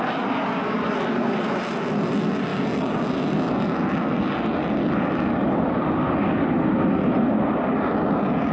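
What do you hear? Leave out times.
Jet noise from a Belgian F-16A MLU Fighting Falcon's Pratt & Whitney F100 turbofan as the fighter flies a display.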